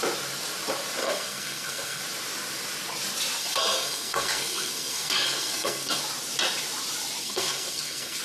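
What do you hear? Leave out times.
Beef, tamarind leaves and spice paste sizzling steadily in an aluminium pot while a metal ladle stirs them, scraping and knocking against the pot at irregular moments.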